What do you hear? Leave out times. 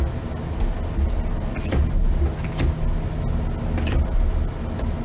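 Glossy Panini Mosaic trading cards being flipped one by one off a stack by hand, making irregular light clicks and slides.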